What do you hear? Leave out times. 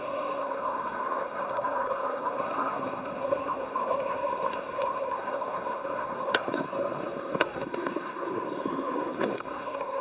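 Underwater ambience on a coral reef.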